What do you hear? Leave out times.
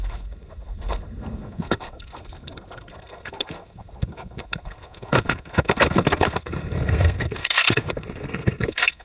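Wooden boards and bar clamps being handled on a workbench.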